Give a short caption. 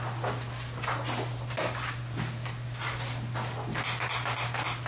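Handling noise from taping a paper sheet to a board.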